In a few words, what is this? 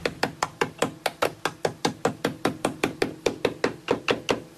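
hammer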